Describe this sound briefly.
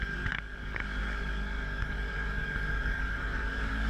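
Polaris RZR 1000 side-by-side's parallel-twin engine running hard, its pitch rising and falling again and again with the throttle, over a heavy low rumble and a steady high whine, heard from inside the cab.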